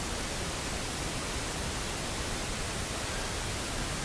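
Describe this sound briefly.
Steady hiss of background noise, even and unchanging, with no distinct sound standing out above it.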